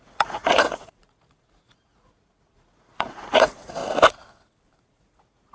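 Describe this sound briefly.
Casting a spinning rod and reel.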